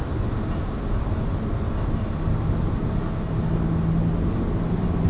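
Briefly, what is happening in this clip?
Steady road and engine rumble of a car driving on a freeway.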